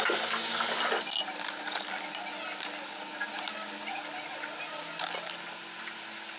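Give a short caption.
Light clicks and clinks of small metal carburetor parts (springs, screws, levers) handled in a plastic tray, a quick run of sharp taps that thins out to occasional ticks. Before it, a steady background noise that cuts off abruptly.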